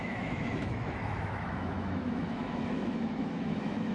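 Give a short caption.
A DB Schenker Class 66 diesel locomotive, with its two-stroke V12 engine, passes close by at speed, hauling a long rake of hopper wagons.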